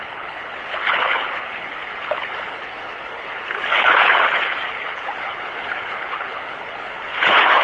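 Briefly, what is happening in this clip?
Small waves washing and lapping in shallow water.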